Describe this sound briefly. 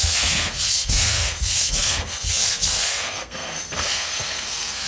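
Repeated rubbing and swishing strokes as Wallrock thermal liner paper is smoothed and pressed flat onto the wall along a butted joint.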